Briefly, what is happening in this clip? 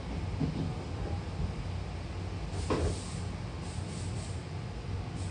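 Hankyu electric train running, heard from inside the passenger car: a steady low rumble of wheels on rail and running gear.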